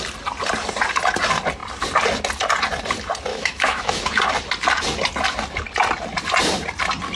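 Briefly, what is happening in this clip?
Pig chewing juicy fruit with open-mouthed, wet smacking: a dense, irregular run of clicks and smacks.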